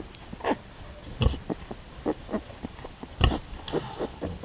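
A farrowing sow giving short, low grunts at irregular intervals, several a second at times, while she is in labour.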